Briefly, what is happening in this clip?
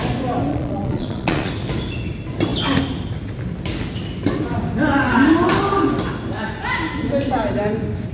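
Badminton rackets striking a shuttlecock in a doubles rally.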